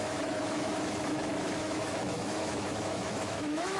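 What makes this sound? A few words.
race car engine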